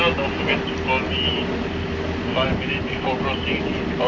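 A voice coming through a handheld VHF marine radio, thin and narrow-sounding, over a steady low hum.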